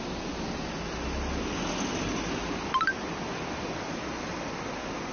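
Steady rush of water from a rocky mountain stream. About three seconds in, three quick chirps climb in pitch, the loudest moment.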